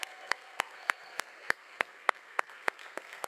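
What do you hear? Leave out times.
Audience applauding.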